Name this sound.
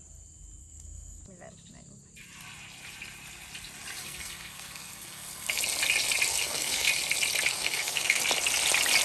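frying fish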